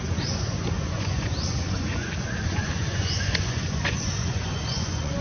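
Outdoor ambience: a steady low rumble with short, high chirps repeating about once a second.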